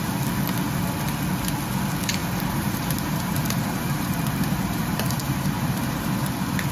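Chopped onion frying in a nonstick pan, a soft sizzle with a few faint crackles over a steady low hum.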